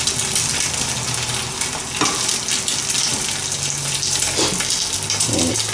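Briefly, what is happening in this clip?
An egg frying in hot bacon fat in a frying pan, sizzling steadily.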